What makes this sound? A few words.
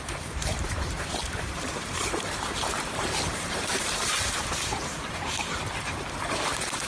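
dog splash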